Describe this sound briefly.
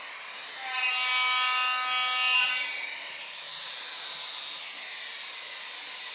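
ZIMO sound decoder in a TT-scale T478 diesel locomotive model playing its diesel engine running sound through the model's small speaker as it circles the track.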